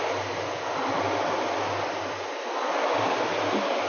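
Two Concept2 rowing machines' air-resistance flywheel fans whooshing as they are rowed hard. The rush swells with each drive stroke, about every two seconds.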